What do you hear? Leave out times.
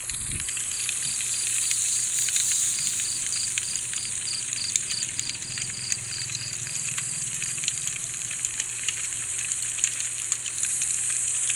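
Crickets chirping in an even, steady pulse over a constant high hiss of night insects, with frequent small crackles and pops of a campfire burning.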